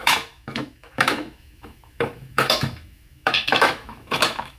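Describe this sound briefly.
Plastic makeup compacts, tubes and a brush clicking and knocking against a clear acrylic organizer drawer as they are picked up and set down by hand: an irregular run of small sharp taps, a dozen or more.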